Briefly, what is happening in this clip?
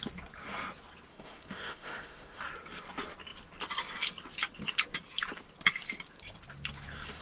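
Close-up eating sounds: chewing and lip smacks.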